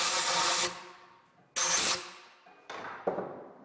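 Compressed-air blow gun giving two blasts of hissing air, a longer one and then a short one about two seconds in, blowing out a freshly tapped hole in a small brass part. Quieter handling noise and a single light knock follow.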